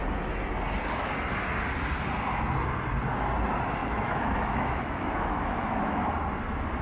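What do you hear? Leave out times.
Yamaha JOG 50cc scooter engine idling steadily.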